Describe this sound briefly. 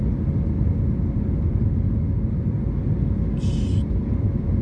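Steady engine roar of an Airbus A320 climbing after takeoff, heard inside the cabin from a seat over the wing.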